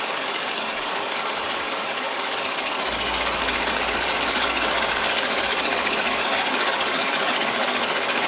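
End mill on a universal milling machine cutting a step into a metal part held on a rotary table: the machine runs steadily under a dense, rapid cutting chatter. The cut gets a little louder about three seconds in.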